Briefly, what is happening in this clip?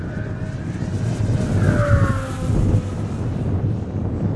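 Small electric RC model plane making a high-speed flyby: its motor and propeller whine climbs in pitch and loudness as it approaches.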